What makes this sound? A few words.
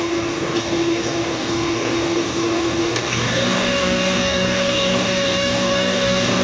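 stand mixer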